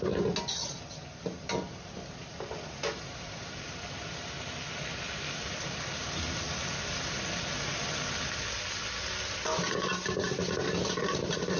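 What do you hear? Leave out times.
Stir-frying in a wok: steady sizzling of food in hot oil.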